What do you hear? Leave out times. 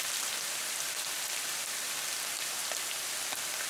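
Garlic pork cubes frying in their own rendered fat in a frying pan, with the vinegar cooked off: a steady sizzle with scattered small pops and crackles.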